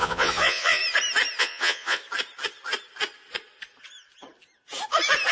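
A person laughing hard in quick repeated bursts, about three a second, that die away. After a short pause near the end a fresh, loud run of laughter starts.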